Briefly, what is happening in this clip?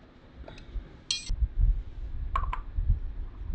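Light metallic clinks and taps as machined aluminium turntable feet are handled and screwed onto the plinth.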